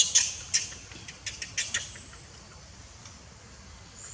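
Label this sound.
macaque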